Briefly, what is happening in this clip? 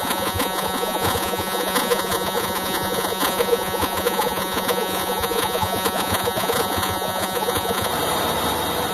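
Power Wheels ride-on car's 18-volt BaneBots electric motors running flat out on a roller dyno.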